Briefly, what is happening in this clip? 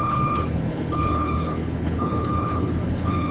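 A work vehicle's back-up alarm beeping in an even on-off rhythm over its running engine.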